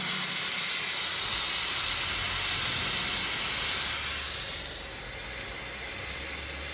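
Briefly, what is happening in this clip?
Plasma cutting torch cutting steel plate: a loud, steady hiss of the arc and its air jet.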